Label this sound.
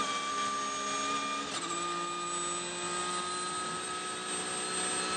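race car engine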